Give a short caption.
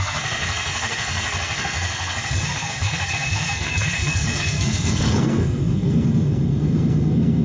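Toyota 1UZ-FE 4.0-litre V8, on a newly set-up aftermarket ECU with individual ignition coils, starting for the very first time from cold.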